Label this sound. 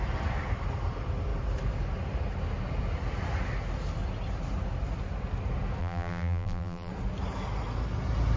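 truck engine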